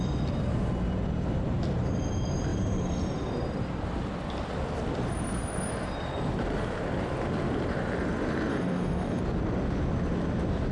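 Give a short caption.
City street traffic: vehicle engines run in a steady rumble, with a low hum.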